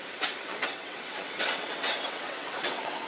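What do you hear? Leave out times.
ED2T electric multiple unit running past along the platform.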